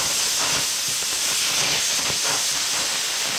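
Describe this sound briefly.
Hand-held oxy-fuel cutting torch cutting through the thick steel side plate of a front-end loader bucket.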